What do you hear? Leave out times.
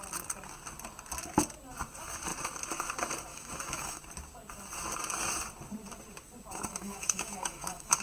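Plastic postal mailer bag crinkling and rustling as it is handled and opened, with irregular crackles and a few sharp clicks. Faint voices are heard in the background.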